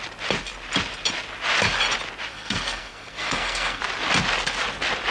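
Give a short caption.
Sword fight.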